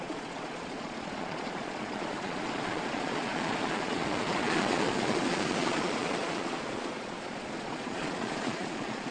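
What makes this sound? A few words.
water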